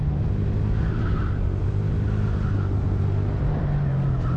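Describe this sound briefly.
VT250 rental go-kart engine recorded onboard, running hard at a constant high level.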